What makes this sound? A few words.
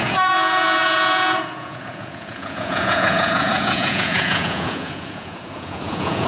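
diesel locomotive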